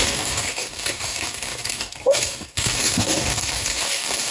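Plastic oven bag crinkling as it is handled and worked open, with one short, louder sound about halfway through.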